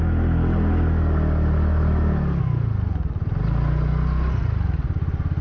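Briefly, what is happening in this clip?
Motorcycle engine running under way, its note climbing steadily as it speeds up.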